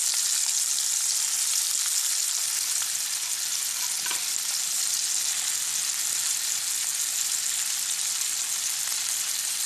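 Sea slug pieces and chopped onion frying in hot oil in a pan: a steady sizzle.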